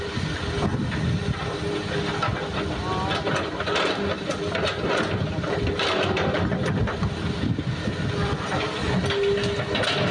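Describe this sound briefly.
Hitachi hydraulic excavator working: its diesel engine runs steadily under load with a whine that comes and goes. Scattered knocks and thuds come from the bucket working soil into a dump truck.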